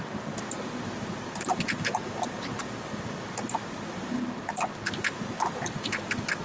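Scattered, irregular clicks of a computer mouse and keyboard while drafting in CAD software, some in quick little runs, over faint background hiss.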